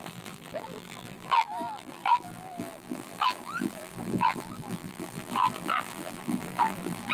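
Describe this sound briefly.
A dog barking repeatedly in short, high yaps, about ten through the stretch.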